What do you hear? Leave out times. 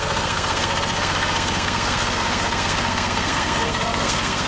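Walk-behind power tiller's engine running steadily under load while ploughing dry soil.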